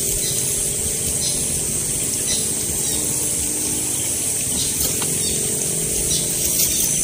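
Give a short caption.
Rural outdoor ambience with a steady high chirring of insects.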